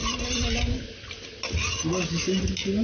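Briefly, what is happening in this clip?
Pots and utensils clinking and scraping, with short, low voice sounds over it.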